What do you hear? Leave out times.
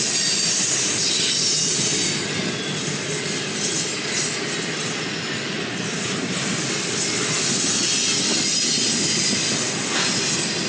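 Double-stack intermodal well cars rolling past: a steady rumble of steel wheels on the rails, with thin high-pitched wheel squeals coming and going.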